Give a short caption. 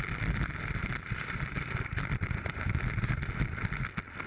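Skis running fast over snow, heard through a camera mounted on the ski: a loud, steady rushing hiss with an uneven low rumble from the ski chattering over the snow and wind buffeting the microphone.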